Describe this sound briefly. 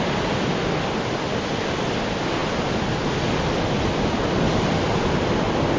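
Ocean surf breaking on a rocky shore.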